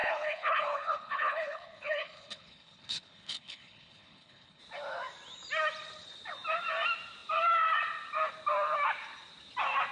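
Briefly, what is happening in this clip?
Pack of beagles baying as they run a rabbit track, in two long spells of repeated cries.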